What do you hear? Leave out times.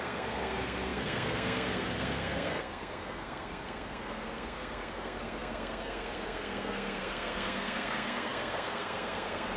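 Road traffic on a narrow street: a Mercedes-Benz lorry's diesel engine runs at low speed close by, with cars and scooters passing.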